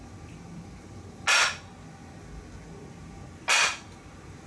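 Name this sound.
bamboo clapper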